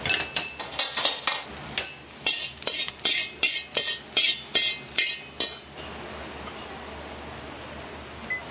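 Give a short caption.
Ramen kitchen work: metal utensils, pots and bowls knocking and clinking.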